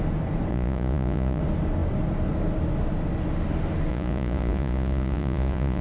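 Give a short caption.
Airport shuttle bus running, a steady drone of engine and road noise with a faint high whine held throughout.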